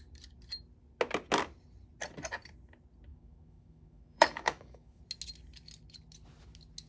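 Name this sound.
hammer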